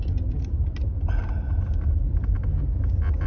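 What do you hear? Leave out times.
A car moving along with a low, steady rumble, with scattered light clicks and knocks over it.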